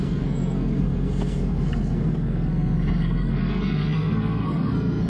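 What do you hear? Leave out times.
Car engine running loudly at fairly steady revs, heard from inside the cabin.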